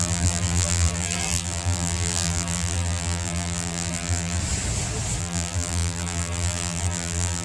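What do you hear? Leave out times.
Loaded coal hopper cars rolling past on the rails: a steady low rumble of steel wheels on track, with a constant high hiss above it.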